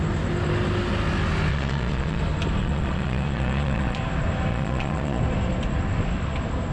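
Light road traffic passing on a wide city avenue: a steady noise of tyres and engines with a low rumble underneath.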